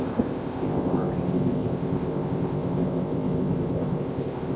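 Thunder rumbling low and steadily during a thunderstorm.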